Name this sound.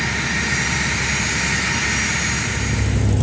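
jet engine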